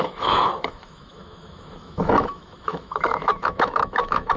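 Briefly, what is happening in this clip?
Screwdriver scraping back and forth on metal inside an opened Fiat tractor klaxon horn, cleaning the dirty contact points.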